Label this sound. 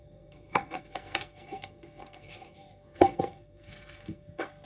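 handling noise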